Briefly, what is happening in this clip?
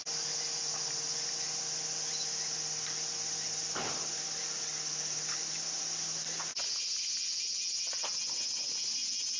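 Steady high-pitched insect chorus in summer greenery.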